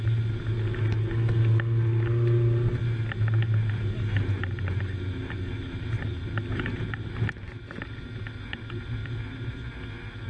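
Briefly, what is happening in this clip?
Suzuki Samurai's engine heard from inside the cabin, revving up and down as it is driven hard on a rally stage, with frequent knocks and rattles over the rough ground.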